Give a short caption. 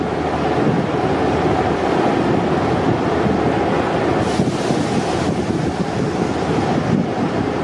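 Northern Class 158 Sprinter diesel multiple units idling at a platform.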